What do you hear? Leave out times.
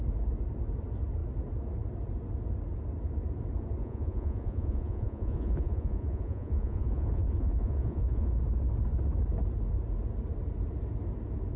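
1966 Chevrolet Chevelle driving, heard from inside the cabin: a steady low engine and road rumble.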